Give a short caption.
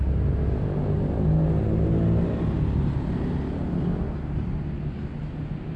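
A motor vehicle passing close by.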